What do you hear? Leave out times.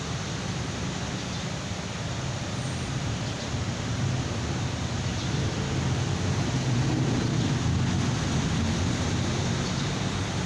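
Steady rushing background noise.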